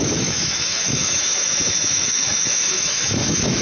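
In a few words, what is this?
steam locomotive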